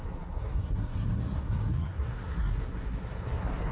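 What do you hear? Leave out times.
Wind buffeting the microphone of a moving bicycle, a steady low rumble.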